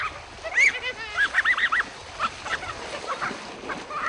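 Playful shrieks and squealing laughter from people splashing each other in shallow lake water, with splashing beneath. A rising-and-falling squeal comes about a second in, then a quick run of four short squeals, then scattered cries.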